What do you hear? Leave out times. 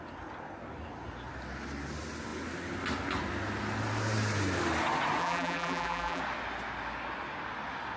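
A car passing close by on the street.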